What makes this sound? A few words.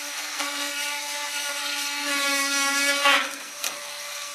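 drill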